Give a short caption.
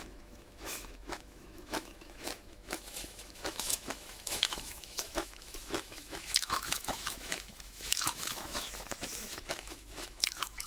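Ice being bitten and chewed close to lapel microphones: a dense, uneven run of sharp cracks and crackles as the ice breaks between the teeth.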